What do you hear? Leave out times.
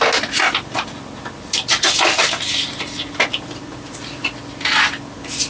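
Plastic banknotes and a clear plastic envelope being handled: scattered crinkles, rustles and light taps as a folded $20 note is slipped into the envelope. A faint steady hum runs underneath.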